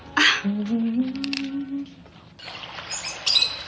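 A person humming a short phrase of a few notes that step upward, after a brief breathy sound. Near the end comes a soft hiss with faint high chirps.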